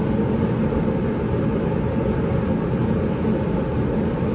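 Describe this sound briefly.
Steady low rumble of room background noise, unchanging throughout, with nothing else standing out.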